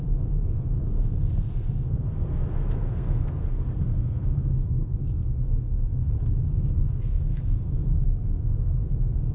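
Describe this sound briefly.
Steady low road and tyre rumble of a 2021 Toyota RAV4 Hybrid driving on a snowy, slushy road, heard inside the cabin. Brief hissing swells come and go a few times.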